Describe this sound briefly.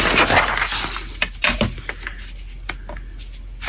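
Sheets of paper and card being handled and straightened, rustling in separate bursts.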